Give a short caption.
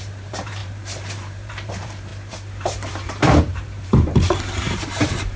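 A wooden chopping board set down on a kitchen table and a heavy stoneware mixing bowl moved onto it.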